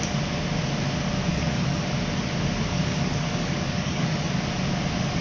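Steady ventilation noise, like air conditioning or an extractor fan: a constant hiss over a low hum.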